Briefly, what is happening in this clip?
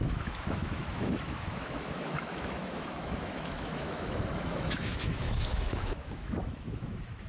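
Wind buffeting the microphone in uneven gusts over the steady rush of a shallow, fast river running over stones.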